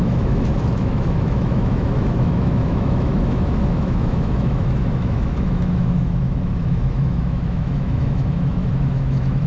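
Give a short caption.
Steady aircraft noise inside a Boeing 737-800's flight deck: engine and airflow noise with a low drone that shifts slightly in pitch.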